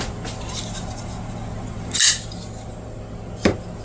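Folding pocket knives being handled and laid out: a sharp metallic click a little past halfway through, with softer clicks near the start and near the end.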